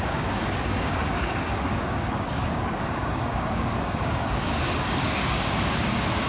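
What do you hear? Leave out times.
Steady urban traffic and vehicle noise.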